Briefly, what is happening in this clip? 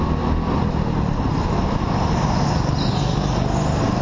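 A racing go-kart heard from on board, its motor's pitch rising and falling with speed through the corners over a constant heavy rumble. Brief high squeals come a few times.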